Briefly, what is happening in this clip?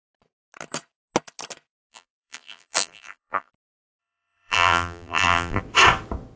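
Speetto instant lottery ticket being scratched.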